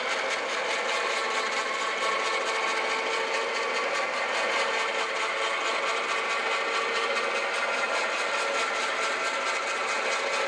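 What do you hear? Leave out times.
Electric winch running under load, winding in its cable to haul a heavy welded steel lift frame upright.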